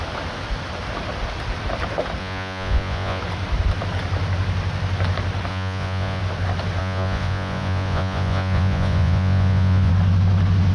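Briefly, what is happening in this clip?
Small hailstones falling on a garden bed, lawn and pavement: a steady hiss of pellets with many sharp little ticks of single stones striking.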